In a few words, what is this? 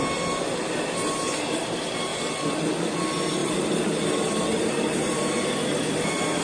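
reversing alarm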